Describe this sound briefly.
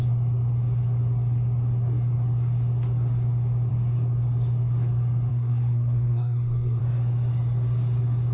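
Steady low hum.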